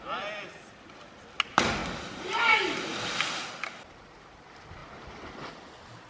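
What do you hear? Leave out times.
Cliff divers hitting the sea below a high rock ledge: three short bursts of rushing splash noise. Distant shouts and cheers come from the group on the cliff.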